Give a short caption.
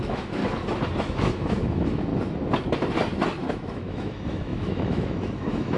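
Passenger train running along the track, heard from the train itself: a steady rumble with a rapid run of wheel clicks over the rails.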